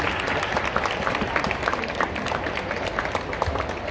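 Crowd applauding: many people clapping at once, a dense patter of hand claps.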